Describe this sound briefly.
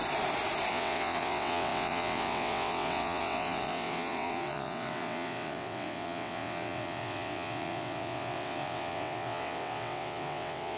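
A field of crate late model race cars running laps on a dirt oval, their V8 engines blending into one loud, steady drone.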